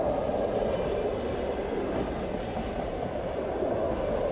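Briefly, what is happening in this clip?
Electric-hauled passenger train passing close at speed: the coaches' wheels click over the rail joints in an even rhythm over a steady rolling rumble.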